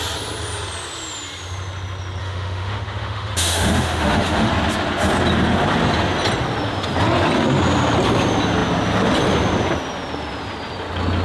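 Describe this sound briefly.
Heavy 6x6 trial truck's diesel engine running under load and revving.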